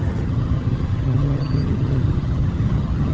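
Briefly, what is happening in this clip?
Motorcycle engine and wind rumble heard from the rider's helmet in slow motorway traffic.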